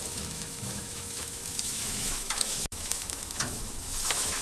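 Fat trimmings sizzling on the steel mesh grate of an open-pit wood-fire grill, with scattered sharp pops. The sound cuts out for an instant about three seconds in and comes back louder.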